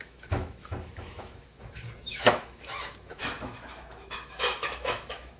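Clear slime being pressed and poked with fingers on a mat: scattered small sticky pops and clicks, with a sharper click about two seconds in.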